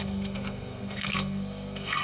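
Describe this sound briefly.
Scattered light plastic clicks and knocks as a laptop motherboard is handled and turned over in its plastic base, with a faint steady hum underneath.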